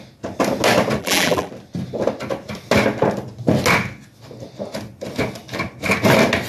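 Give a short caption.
Hands handling cardboard and plastic packaging.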